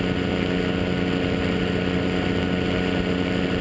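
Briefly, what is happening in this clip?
Rotax 503 two-stroke twin engine of a Quicksilver GT400 ultralight running steadily at flight power, with propeller and air rush over the wing-mounted microphone.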